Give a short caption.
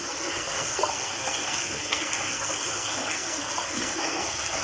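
Water splashing and running as plastic baskets of fish fingerlings are dipped into and lifted out of a shallow netted holding enclosure, the water pouring off them, with small irregular splashes over a steady rush.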